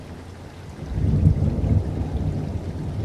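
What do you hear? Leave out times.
Rain falling.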